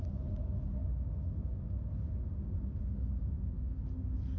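A steady low rumble, loud and unchanging.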